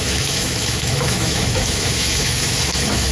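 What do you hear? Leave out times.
Cabbage and bacon sizzling steadily in an oiled non-stick frying pan as they are tossed with tongs. Scattered clicks of the tongs against the pan.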